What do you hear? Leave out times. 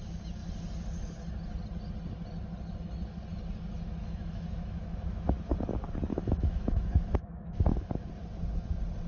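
EMD GR12W diesel-electric locomotive's engine running steadily at low throttle as it creeps forward, a deep even rumble.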